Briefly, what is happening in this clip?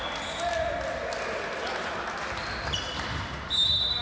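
Indoor volleyball play in a sports hall: the ball being struck and dropping onto the court, sneakers squeaking briefly and often on the floor, and players calling out, with the echo of a large hall.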